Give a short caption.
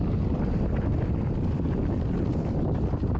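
Maxxis mountain-bike tyres rolling fast down a leaf-covered dirt singletrack: a loud, steady rumble of tread on ground with scattered small ticks, mixed with wind rushing over the microphone.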